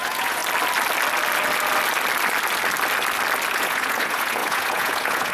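Crowd in the stadium stands applauding, with a whistle that rises and then holds for about a second at the start.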